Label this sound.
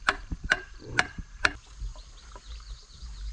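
hand saw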